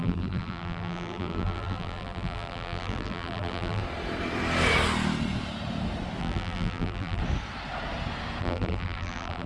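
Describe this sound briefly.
Steady wind and road rumble from travelling along a paved highway.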